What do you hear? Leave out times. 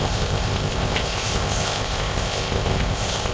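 Wind buffeting the microphone over a low, steady rumble from the boat's engine.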